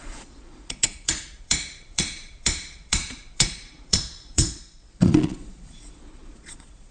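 A hammer strikes a steel drift punch about nine times at an even pace, each blow a sharp metallic tap with a short ring, driving a throttle-shaft bushing into a Farmall M carburetor throttle body. A single duller thump follows a little after 5 s.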